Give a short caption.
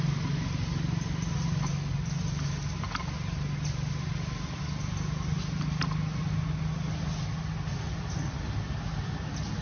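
A steady low engine hum that doesn't change.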